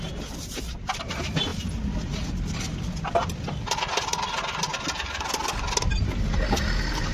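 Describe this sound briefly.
Street noise: vehicle engines running with voices in the background.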